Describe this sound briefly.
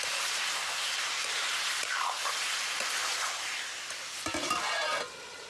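Chicken pieces sizzling in hot oil in a steel wok while a metal ladle stirs them.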